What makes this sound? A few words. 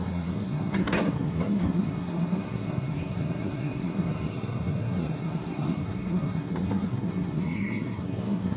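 excavator engine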